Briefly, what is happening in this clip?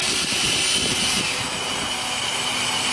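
Suction fan of a small wall-climbing robot running steadily with a high jet-like whine, its pitch shifting a little early on. Irregular low rumbles come and go beneath it.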